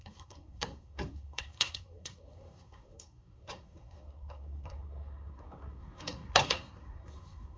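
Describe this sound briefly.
Old plastic retaining clips on a Ford F150's header panel being snapped and pried out with a small tool: a string of irregular sharp cracks, clicks and plastic knocks.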